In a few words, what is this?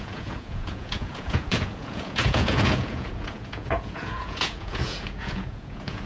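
knocking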